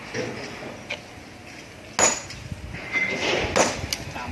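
Sledgehammer striking a boulder of quarry rock by hand: two heavy blows about a second and a half apart, with a few lighter knocks after the second.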